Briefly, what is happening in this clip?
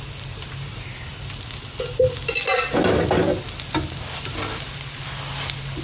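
Stuffed paratha sizzling in ghee on a flat griddle (tawa), a steady frying hiss.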